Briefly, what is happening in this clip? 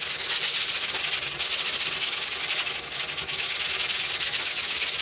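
Hand sanding along a Mauser 98K bayonet's steel scabbard in fast back-and-forth strokes.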